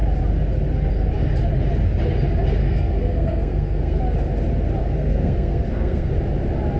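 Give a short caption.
Paris Métro MP05 rubber-tyred metro train running through a tunnel, heard from inside the car: a steady rumble of running noise.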